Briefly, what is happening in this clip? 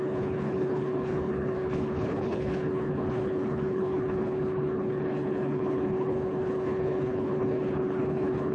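Cummins ISM diesel engine of a 2010 MCI D4500CL highway coach running steadily at cruise, heard from inside the bus.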